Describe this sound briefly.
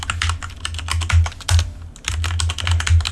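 Fast typing on a computer keyboard.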